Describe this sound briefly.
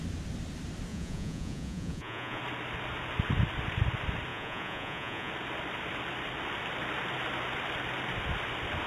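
Steady rain and wind in a summer storm.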